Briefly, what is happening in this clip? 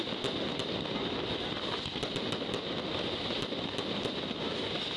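Mascletà firework barrage: a dense, unbroken stream of firecracker bangs and crackling, with sharp louder reports scattered all through it and aerial fireworks bursting overhead.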